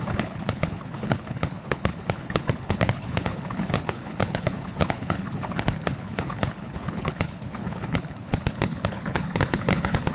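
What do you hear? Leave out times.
Aerial fireworks display.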